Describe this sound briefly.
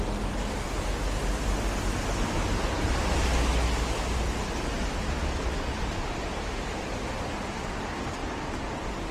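Steady hiss of car tyres on a rain-soaked road as traffic drives past.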